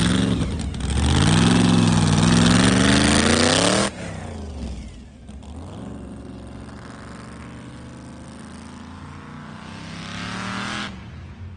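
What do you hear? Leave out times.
Supercharged V8 of a pro-street C4 Corvette revving loudly in uneven blips as the car pulls away and accelerates.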